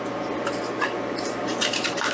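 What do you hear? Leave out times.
Pages of a thick-stock paper booklet being handled and turned, rustling and crackling in two short bouts.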